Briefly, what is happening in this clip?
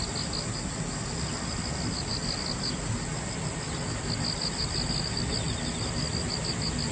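Insects trilling in tall grass.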